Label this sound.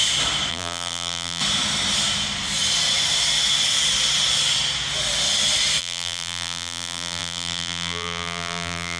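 hiss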